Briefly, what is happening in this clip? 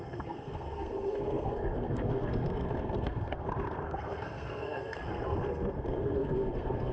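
Underwater sound of a scuba diver breathing through a regulator: a steady low rumble and gurgle of exhaled bubbles.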